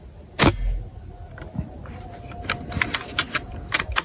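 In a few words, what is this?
air rifle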